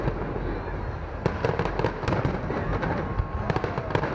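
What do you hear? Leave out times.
Fireworks display: aerial shells bursting, with many sharp, irregular pops and crackles over a continuous low rumble.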